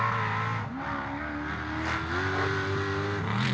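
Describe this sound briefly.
Two off-road race cars' engines at full throttle in a drag run, one a monster buggy on nitrous, revving hard with the pitch climbing and falling again and again through the gears.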